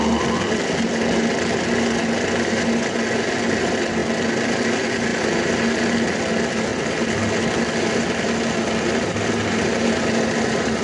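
Electric mixer grinder (mixie) running steadily with a constant hum, churning a thick banana, cocoa, cream and milk mixture in its lidded jar.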